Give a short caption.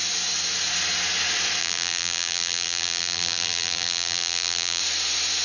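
Tormach CNC mill running its spindle and end mill around an aluminium gear, with a steady hiss from the nozzle spraying at the cut and a steady machine hum.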